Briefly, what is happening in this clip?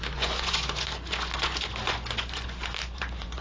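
Crinkling and rustling of a mailer envelope being opened and its contents handled: many irregular, crackly rustles.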